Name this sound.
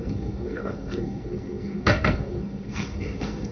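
kitchen items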